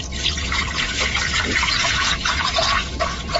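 A thin stream of water poured from a jug into an aluminium pressure cooker, trickling and splashing faintly as it hits the pot bottom and pools around the meat.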